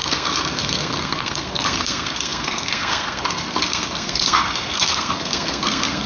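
A clear plastic dome sliding over a tiled floor, making a faint scraping with scattered light clicks and taps over a steady hiss.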